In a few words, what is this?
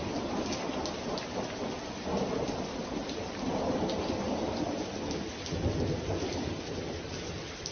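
thunderstorm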